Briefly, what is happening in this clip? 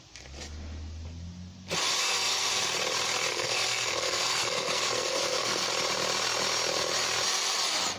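Jigsaw with a thick blade cutting a timber rafter.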